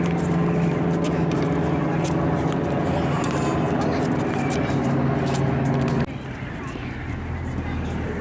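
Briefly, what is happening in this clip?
A motor vehicle's engine running with a steady hum.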